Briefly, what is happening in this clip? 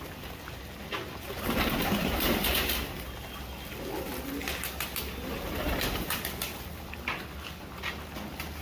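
A flock of Siraji (Lahore) pigeons cooing as they crowd and feed.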